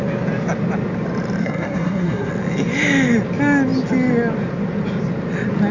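Steady low drone of a coach's engine and road noise heard inside the passenger cabin, with a faint steady hum throughout.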